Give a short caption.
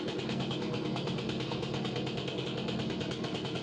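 Jawa 20 moped's small single-cylinder two-stroke engine being started: it fires in a few short bursts that die away.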